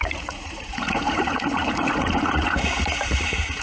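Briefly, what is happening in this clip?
Scuba diver's breathing heard underwater.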